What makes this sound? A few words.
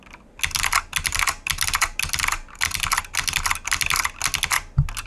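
mechanical keyboard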